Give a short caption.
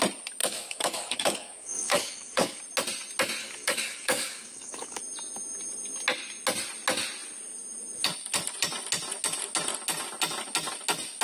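Claw hammer driving nails into wooden shelter poles.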